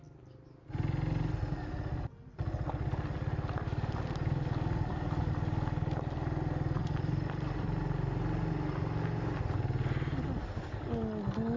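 Motorcycle engine running as the bike rides up and pulls in, a steady low pulsing beat that starts about a second in, with a brief break just after two seconds.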